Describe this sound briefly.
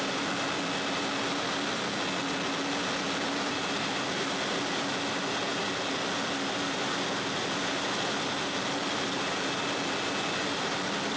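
Aerospatiale helicopter in cruise flight, heard from inside the cabin: the turbine and rotor make a loud, steady drone with a thin high tone above it.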